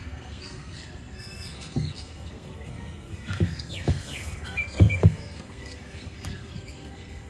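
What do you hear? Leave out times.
Many small birds chirping and calling.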